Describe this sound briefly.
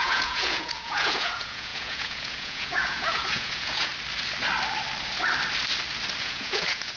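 Puppy barking and yipping in short, scattered bursts while playing in water, with splashing throughout.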